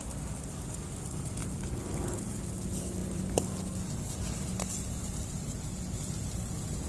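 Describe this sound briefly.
Whole fish sizzling in a wire grill basket over hot charcoal: a steady hiss with occasional sharp pops and crackles.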